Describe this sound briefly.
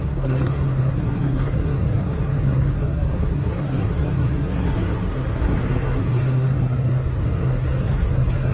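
Motorcycle engine running at a steady cruising speed on a dirt track: one unbroken low drone with wind and gravel noise over it.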